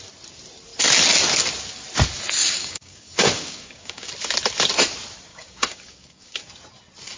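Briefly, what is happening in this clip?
Pole-mounted harvesting blade jabbing and prying at an oil palm's frond bases and fruit bunch stalk.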